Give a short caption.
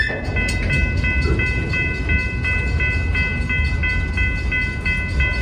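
Freight train rolling past close by.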